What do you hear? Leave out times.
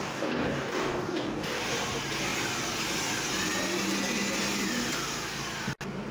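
Electric handheld air blower running steadily: a loud rushing noise with a whine, the kind used to blow dust out of a computer case.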